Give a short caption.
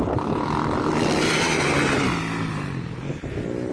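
Dirt bike engines running on a motocross track.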